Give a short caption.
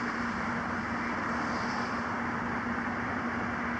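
Steady background noise of road traffic with a constant low hum underneath.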